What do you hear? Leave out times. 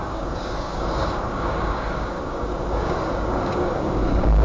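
Car engine and road noise heard from inside the car through a dashcam, creeping forward in traffic.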